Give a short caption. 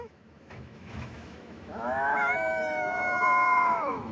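Kittens yowling during rough play.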